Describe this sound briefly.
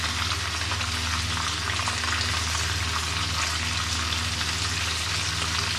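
Shrimp deep-frying in hot oil in a wok: a steady sizzle with a few sharp clicks or pops scattered through it and a steady low hum underneath.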